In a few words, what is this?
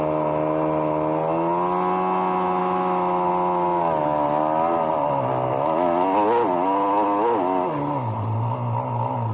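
dirt bike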